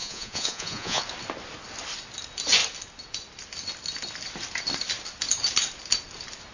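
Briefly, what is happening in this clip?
Two Chihuahua-mix dogs playing.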